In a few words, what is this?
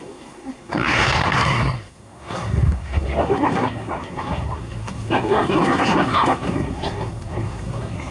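leopard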